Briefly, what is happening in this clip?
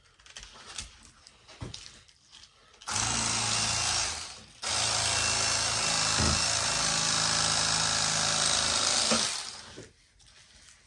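Cordless battery-powered electric fillet knife running as it cuts fish fillets.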